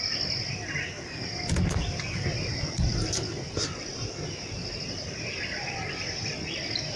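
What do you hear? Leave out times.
Steady, high-pitched chorus of insects with scattered short bird chirps.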